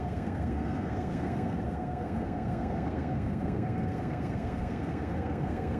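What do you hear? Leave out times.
Airport people-mover shuttle train running at speed through a tunnel: a steady running rumble with a constant whine held through the whole ride.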